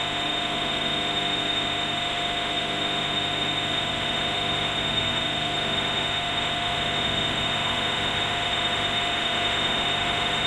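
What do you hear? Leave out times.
Steady electrical hum with a constant high whine and hiss from a blank stretch of videotape playback.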